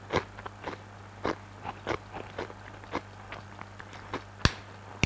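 A person chewing a mouthful of fried rice: small, irregular wet clicks and crunches from the mouth, close to a clip-on microphone, over a faint steady hum. Near the end come two sharp clicks of the spoon or fork against the plate.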